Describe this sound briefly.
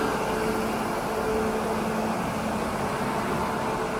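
Indian Railways electric locomotive rolling slowly past along a station platform.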